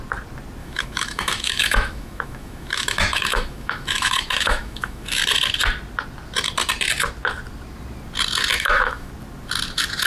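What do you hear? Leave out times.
Hook knife scooping shavings from the bowl of a wooden spoon.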